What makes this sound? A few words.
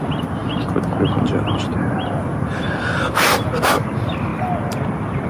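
outdoor ambience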